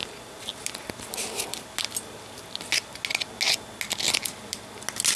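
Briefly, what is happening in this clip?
Needle-nose pliers prying the metal top off a disposable lighter: irregular small sharp clicks and scrapes of metal on metal and plastic.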